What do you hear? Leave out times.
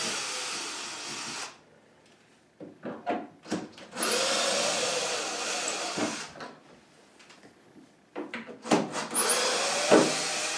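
Cordless drill backing out the three screws that hold two cabinet face frames together.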